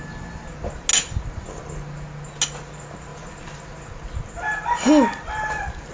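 Two sharp clinks of a fork on a plate, about a second and a half apart, then a rooster crowing once, about four and a half seconds in.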